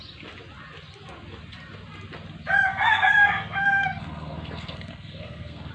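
A rooster crowing once, one loud call of about a second and a half near the middle, over a faint steady low hum.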